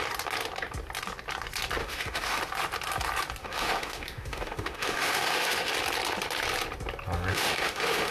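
Large clear plastic parts bag crinkling and rustling as it is cut open with scissors and handled, louder a little past the middle.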